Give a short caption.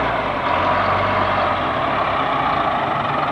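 Heavy vehicle engines running steadily as a lumber loader works beside a flatbed truck.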